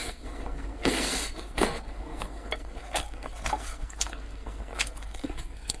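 Close-miked eating sounds: wet chewing and slurping of saucy food shovelled from a bowl with chopsticks, with many sharp clicks. There are two longer hissy slurps, one at the start and one about a second in.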